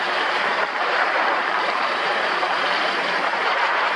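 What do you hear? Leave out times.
ATV engine running steadily during a ride, with an even rushing noise over it and no pauses or changes in pace.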